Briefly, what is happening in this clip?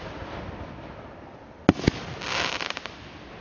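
Aerial firework shells bursting overhead.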